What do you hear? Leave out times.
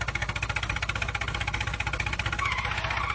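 Tractor engine chugging steadily with rapid, even pulses over a low hum.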